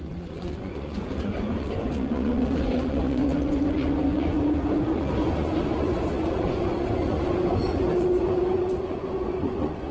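Glasgow Subway train heard from inside a carriage as it pulls away and runs into the tunnel: a loud rumble of wheels on rail with a motor whine that rises steadily in pitch as the train gathers speed. The sound swells in at the start and fades out near the end.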